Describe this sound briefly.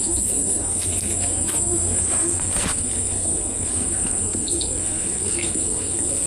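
Steady high-pitched insect chorus, with a few short clicks and knocks from handling a fishing pole and line.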